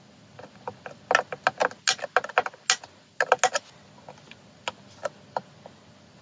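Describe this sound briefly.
Irregular light clicks and taps of small metal hand tools working on an LED PARcan's circuit board.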